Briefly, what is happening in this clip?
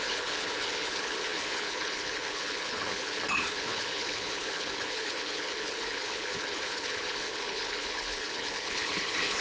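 Cuttlefish and vegetables sizzling in olive oil in a stainless steel pot.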